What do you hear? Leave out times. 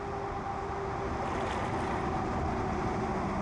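Steady hum of a small boat motor over low wind and water rumble, slowly getting louder.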